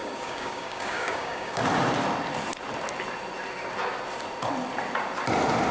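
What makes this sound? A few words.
martial arts match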